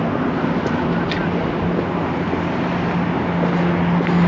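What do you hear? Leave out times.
Town traffic heard from a hilltop: a steady hum of cars and engines below.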